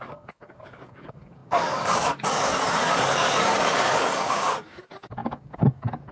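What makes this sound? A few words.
power tool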